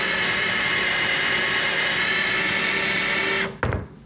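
Power drill running steadily in reverse under a hard load, turning a Grabit Speedout screw extractor bit into a rusted, rounded-off screw head. The motor stops suddenly about three and a half seconds in, followed by a short knock.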